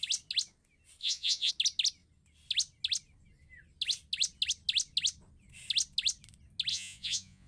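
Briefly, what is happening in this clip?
Bar-winged prinia (ciblek) singing vigorously.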